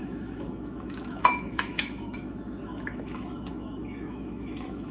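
A ladle clinking against a stainless steel stockpot and ceramic bowls as soup is dished out. One sharp ringing clink comes about one and a half seconds in, two more follow quickly, then a few lighter taps.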